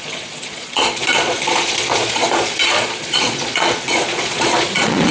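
A metal spoon scraping and stirring shallots and onion pieces sautéing in hot oil in a metal kadai, with a faint sizzle. The strokes start about a second in and come every half second or so.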